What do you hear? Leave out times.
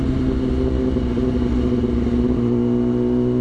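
Kawasaki ZX-10R's inline-four engine running steadily under light throttle, its pitch rising and falling gently with small throttle changes.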